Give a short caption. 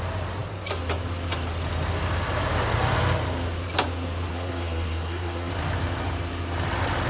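Heavy diesel engine of a truck or backhoe running steadily at low revs.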